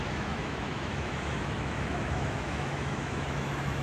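Harbourside ambience: steady wind and water noise, with a low engine hum from harbour boat traffic that grows stronger about three seconds in.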